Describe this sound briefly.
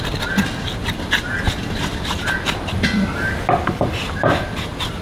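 Knife blade scraping scalded hair off pig skin in short, quick strokes.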